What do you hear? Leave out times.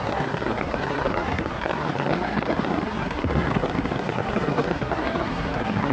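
Heavy, steady rain drumming on an open umbrella overhead and splashing on wet pavement.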